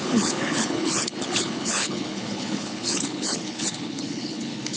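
Aerosol can of black Pilox spray paint hissing in a rapid series of short bursts, about two a second, with a brief pause midway, as paint is sprayed onto a shoe.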